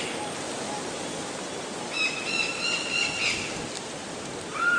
Peten, Guatemala - La Danta nature soundscape 3